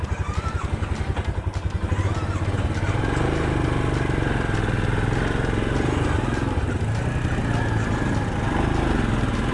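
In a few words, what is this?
motorcycle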